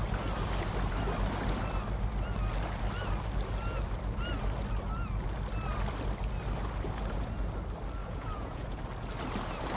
Dunkerque Port Est tugs - DK Port Est tugs
Dunkerque, Port Est, two tugs passing towards the sealock. Zoom H2.